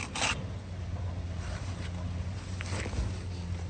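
A steel shovel scraping and stabbing into loose crushed rock, twice in quick succession at the start and once more faintly later. Under it, a steady low hum of heavy machinery running.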